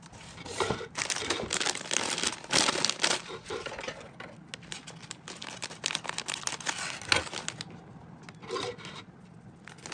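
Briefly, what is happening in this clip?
Plastic bag crinkling and dried leafy hamster food rustling as it is handled and poured into a clear plastic jar. It comes in irregular bursts.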